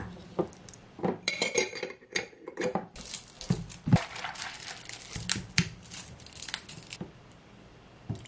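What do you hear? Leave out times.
Kitchen prep sounds: a wooden spoon scooping thick Greek yogurt out of a glass jar, knocking against the glass and a wooden bowl.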